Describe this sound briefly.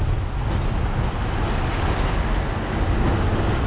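Car driving on a wet road in the rain: a steady low rumble of engine and road noise under a hiss of tyres on wet tarmac.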